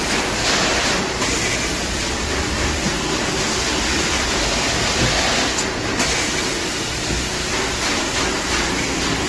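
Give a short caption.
Carpet extraction machine running steadily: a loud vacuum hiss over a low hum.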